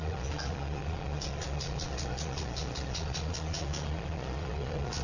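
Diesel engine of a stationary train idling with a steady low hum. A quick run of sharp clicks comes about a second in.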